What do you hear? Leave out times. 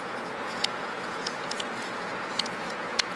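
Hard plastic parts of a Robots in Disguise Optimus Prime toy clicking and tapping as they are handled and worked apart: scattered small irregular clicks, with a few sharper ones, over a steady hiss.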